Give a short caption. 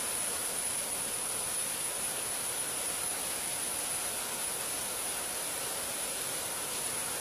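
Microturbo Saphir gas-turbine air producer of a SEPECAT Jaguar starting up.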